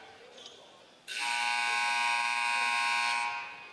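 Gymnasium scoreboard horn sounding one long, steady blast of about two seconds, starting about a second in and trailing off into the hall's echo.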